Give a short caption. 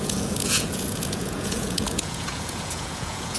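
Crackling of a wood fire.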